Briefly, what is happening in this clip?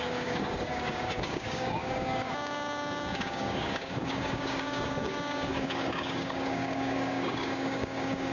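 Fishing boat's engine and deck machinery running with a steady droning hum, under a noisy wash of working sounds and irregular knocks as the net is hauled aboard.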